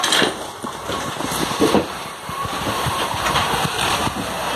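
Railway workshop background noise with scattered knocks and clatter, loudest near the start and about two seconds in; a faint steady whine comes in about halfway.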